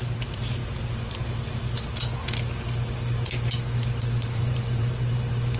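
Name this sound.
screwdriver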